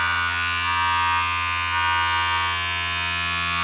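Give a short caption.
Small vibration motor from an electric toothbrush, spinning an offset weight, running on a 9-volt battery inside a floating aluminium foil tray hull: a steady buzz that keeps the same pitch throughout.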